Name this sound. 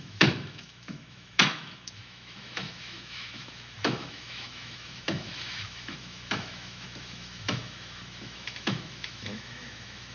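hammer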